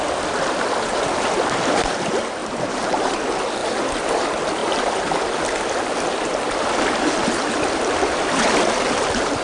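Shallow river running over rocks in a riffle, a steady rush of water, with one sharp click about one and a half seconds in.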